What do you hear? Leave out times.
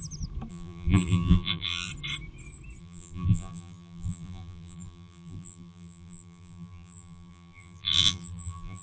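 Eurasian blue tit nestlings begging with rapid, very high cheeps inside a wooden nest box as the parents feed them. Several dull thumps and scrabbles, the loudest sounds, come as the adults land and shift about on the nest.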